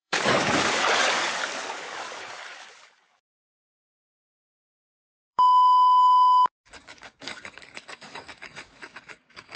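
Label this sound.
paper rustling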